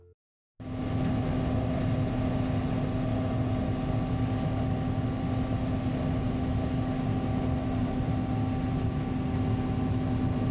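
Harvesting machine running steadily, heard from inside its cab: an even engine and drive hum with a few steady tones over it. It starts after a short silent break about half a second in.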